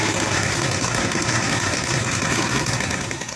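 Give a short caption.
An engine running steadily with a pitched drone.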